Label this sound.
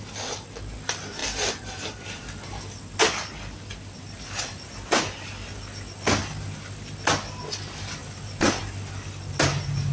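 banana trunk chopping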